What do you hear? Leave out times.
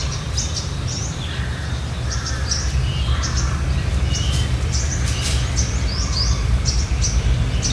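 Birds chirping in the background, many short high chirps.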